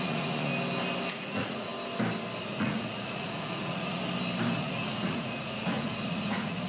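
Industrial dust-extraction vacuum running steadily with a motor whine. From about one and a half seconds in, light knocks recur roughly every two-thirds of a second.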